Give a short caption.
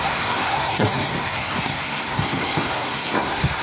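Band sawmill cutting a red meranti log as the log carriage runs along its rails: a steady, dense sawing noise with scattered knocks and rattles.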